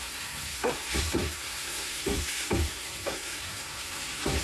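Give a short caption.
Berbere-and-oil sauce sizzling faintly in a frying pan while a wooden spoon stirs it, with about a dozen irregular soft knocks and scrapes of the spoon against the pan.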